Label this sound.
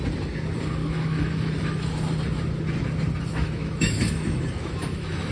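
diesel locomotive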